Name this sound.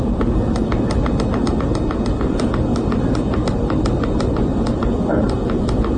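computer keyboard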